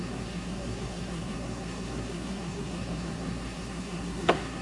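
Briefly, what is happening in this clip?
Airbrush compressor running with a steady hum.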